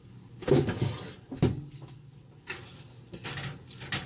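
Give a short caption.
Kitchen clatter from cooking.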